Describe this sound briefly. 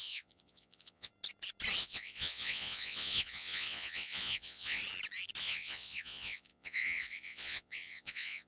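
Edited recording of edible-nest swiftlets calling: dense, rapid twittering chirps.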